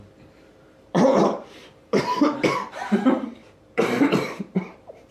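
A man coughing in three harsh fits, the middle one the longest, as a glob of horseradish catches at the back of his throat.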